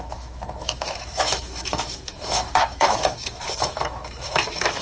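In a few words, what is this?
paper folding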